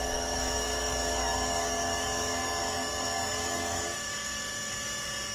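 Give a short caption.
CNC mill spindle running an end mill through the putty-faced plug, a steady hum with several whining tones.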